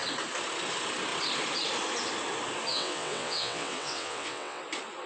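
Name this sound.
street ambience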